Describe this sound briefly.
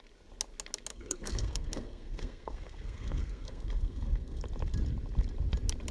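Mountain bike rolling fast down a rough dirt trail: wind rumbling on the helmet camera's microphone, with tyres on dirt and the chain and frame rattling and clicking over bumps.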